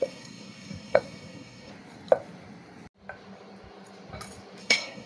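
Sharp wooden knocks and clicks, a few spaced about a second apart and the loudest near the end, as a papad is rolled out with a wooden rolling pin on a round wooden board.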